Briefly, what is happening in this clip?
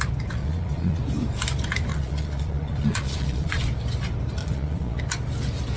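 Scattered small clicks and ticks from handling artificial flower stems and a hot glue gun, over a steady low hum.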